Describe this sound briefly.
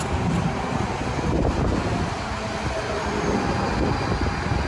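DSB Litra SA S-train electric multiple unit running along the platform, a steady low rumble from the train.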